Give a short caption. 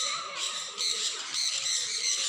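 Sun conures squawking and chattering, many shrill calls overlapping without a break.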